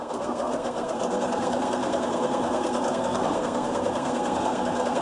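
Janome Memory Craft 6600 computerized sewing machine running steadily, stitching a seam with a fast, even rhythm of needle strokes.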